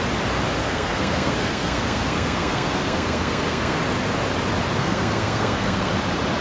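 Steady outdoor ambient noise: an even, unchanging rush spread across all pitches, with no distinct events in it.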